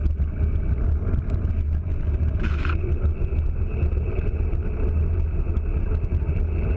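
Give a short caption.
Bicycle rolling along a gravel road, heard from a camera mounted on the bike: a loud, steady low rumble of tyre and wind noise, with a few brief clicks and rattles.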